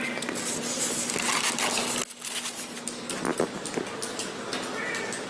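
Handling noise from an airsoft pistol and its foam packaging: rustling and scraping that stops abruptly about two seconds in, then a few short sharp clicks.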